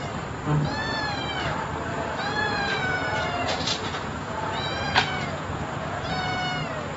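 Stray cats meowing repeatedly while being fed, a string of about six or seven short rising-and-falling meows.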